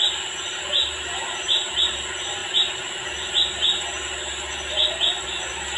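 Repeated short high chirps, often two in quick succession, coming about once a second. They sound over a steady hum and a faint high whine.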